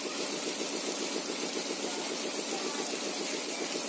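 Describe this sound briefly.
Heavy hail and rain pelting a brick-paved lane, a dense steady hiss. A fast, even throbbing sits low underneath it.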